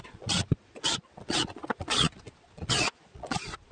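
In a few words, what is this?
knocking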